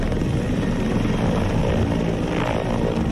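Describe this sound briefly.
Helicopter's rotor and turbine engines running loud and steady as it lifts off the pad and rises into a low hover.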